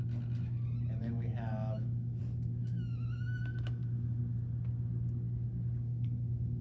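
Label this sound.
whiteboard marker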